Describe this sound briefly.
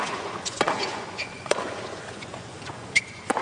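Tennis rally on a hard court: a serve.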